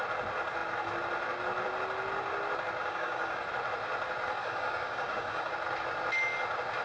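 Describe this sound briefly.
Sound-equipped HO scale Southern Pacific diesel locomotive model, its recorded diesel engine running steadily through the model's speaker.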